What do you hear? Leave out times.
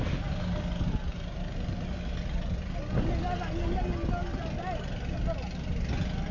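A fishing boat's engine running steadily, with voices in the background.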